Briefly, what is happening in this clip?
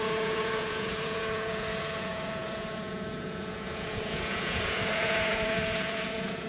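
Electric 700-size radio-controlled scale helicopter in flight.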